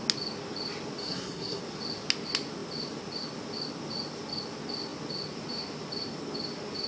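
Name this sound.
cricket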